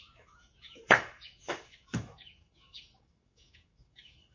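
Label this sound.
rooster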